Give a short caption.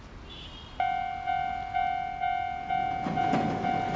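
A short steady beep.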